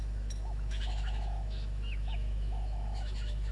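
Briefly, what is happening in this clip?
Birds calling.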